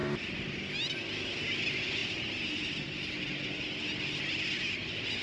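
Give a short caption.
Outboard motor of an inflatable dinghy running steadily.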